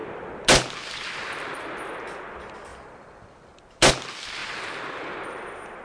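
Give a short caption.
M1 Carbine firing .30 Carbine rounds in slow semi-automatic fire: eleven sharp shots.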